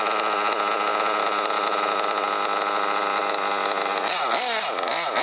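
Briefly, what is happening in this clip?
Nitro glow-fuel engine of a 1/8-scale RC buggy running, revving up and down with the throttle.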